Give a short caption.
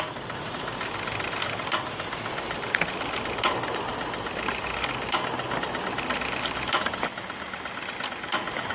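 Belt-driven tinplate Doll blacksmith toy.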